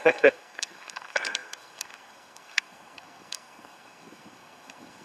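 A man laughing briefly, then a handful of sharp, light clicks or knocks spaced out over the next few seconds against a quiet background.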